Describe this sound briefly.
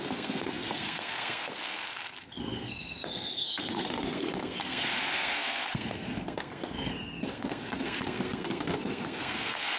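Fireworks going off.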